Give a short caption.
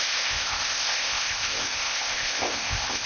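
Oil sizzling with a steady, rain-like crackle under stuffed msemen parcels frying in a pan on low heat.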